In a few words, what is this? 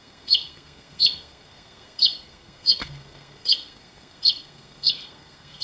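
finch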